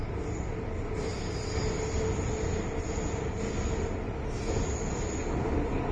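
Inside a Hong Kong MTR Island Line M-Train (Metro-Cammell electric multiple unit) running through the tunnel: a steady, loud rumble of the car and its wheels on the rails. A faint high wheel squeal comes in twice, about a second in and again about four and a half seconds in.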